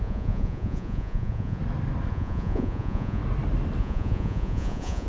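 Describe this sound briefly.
Steady low background rumble, with a few faint light clinks of bowls and utensils.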